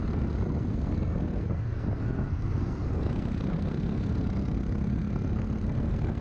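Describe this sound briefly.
Sports kart engine running hard through a lap, heard close up from the kart, its note rising and falling a little as it goes through the corners.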